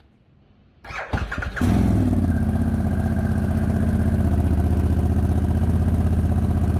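Harley-Davidson Pan America's V-twin engine cranked on the electric starter about a second in, catching within a second and settling into a steady idle.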